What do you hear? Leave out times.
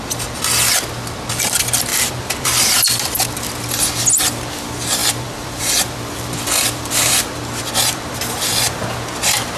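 Snap-off utility knife blade cutting Styrofoam, trimming small pieces off a foam model-airliner nose: a run of irregular, short scratchy cuts.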